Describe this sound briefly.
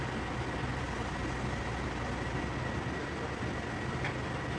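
Tata Hitachi EX110 excavator's diesel engine running steadily while the boom and arm move.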